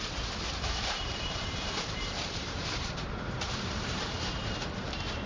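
Plastic wrapping crinkling and rustling as a saree is pulled out of a plastic-packed bundle of sarees, over a steady low background rumble.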